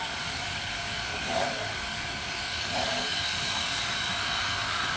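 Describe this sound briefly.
Wilmington & Western No. 58 steam locomotive standing with steam up: a steady hiss with a few high steady tones and occasional soft puffs.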